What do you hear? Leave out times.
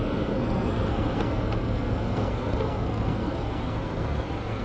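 Riding an electric mountain bike in road traffic, with wind and tyre noise on the helmet or handlebar camera and a whine that falls slowly in pitch as the bike slows.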